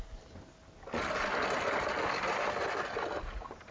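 Chalk scratching across a blackboard for about two seconds, after a low thump at the start.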